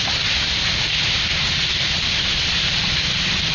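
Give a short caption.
Steady rain falling, an even hiss with a few sharper drop ticks scattered through it.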